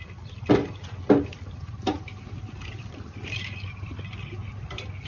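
Goats feeding on a heap of cut Napier grass: rustling leaves and a few sharp snaps as the stems are bitten and torn, the two loudest about half a second in and half a second apart.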